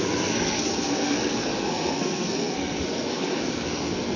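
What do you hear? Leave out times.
Freight train hauled by an electric locomotive passing close at speed.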